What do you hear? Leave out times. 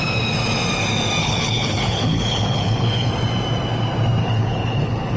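Lockheed TU-2S jet's General Electric F118 turbofan running: a high whine with several overtones falls slowly in pitch over a low hum.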